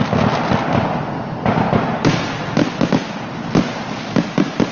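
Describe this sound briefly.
Aerial fireworks display.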